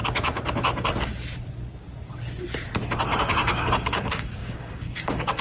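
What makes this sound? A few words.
scratch-off ticket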